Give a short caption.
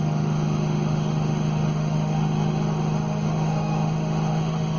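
Cummins diesel engine of a Kenworth T800 tractor-trailer, heard from inside the cab, holding the truck back on a long downhill under engine brake.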